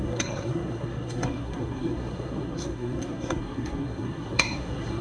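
A metal utensil clinking and scraping against a ceramic bowl while pancake batter is stirred, a few sharp taps scattered through, the clearest about half a second in and near the end, over a steady low hum.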